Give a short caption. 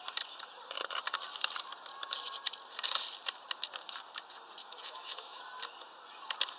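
A flock of European greenfinches at a mesh peanut feeder: dense, irregular clicks and taps from pecking and scrabbling, with wing flutters.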